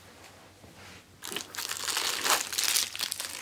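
Plastic wrapping bag crinkling as a wrapped part is handled, starting about one and a half seconds in; before that, only a few faint clicks.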